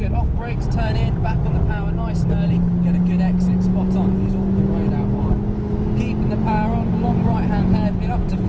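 Ford Focus RS's turbocharged five-cylinder engine pulling hard under full throttle in fifth gear, heard inside the cabin, its note climbing slowly as the car gathers speed down the straight after a brief dip about half a second in.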